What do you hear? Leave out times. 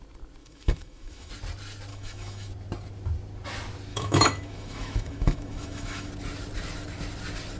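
Hands rounding balls of bread dough on a wooden board.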